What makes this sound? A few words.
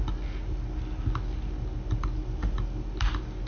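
computer keyboard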